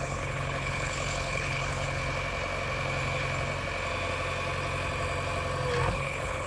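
JCB backhoe loader's diesel engine running steadily while it works its backhoe arm over a tipper truck. About five and a half seconds in there is a brief sound falling in pitch, and a louder one of the same kind right at the end.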